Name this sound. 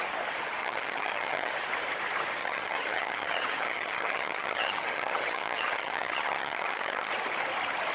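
bird chicks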